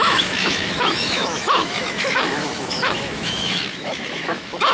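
Australian pelican chicks calling: a string of short squeaky cries, then a louder, longer wavering call near the end.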